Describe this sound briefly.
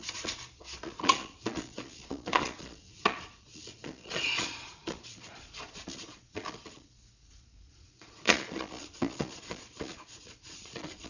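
A rag rubbing and wiping inside an ATV's plastic tail-light housing, in short irregular scrubbing strokes.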